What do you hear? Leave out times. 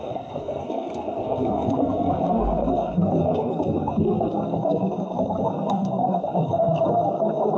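Muffled underwater bubbling.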